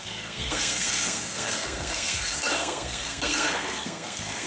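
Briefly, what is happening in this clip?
Spice masala sizzling in hot oil in a frying pan.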